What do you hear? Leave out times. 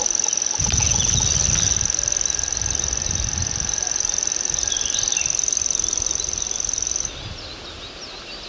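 Summer meadow sounds.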